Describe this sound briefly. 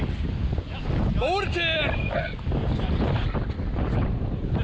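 Wind buffeting the microphone over ocean surf breaking against the rocks, a loud steady rumble throughout.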